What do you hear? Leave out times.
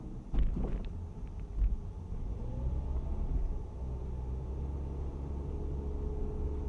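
Car engine running and tyres rolling, heard from inside the car, as it drives through a multi-storey car park and up a concrete ramp.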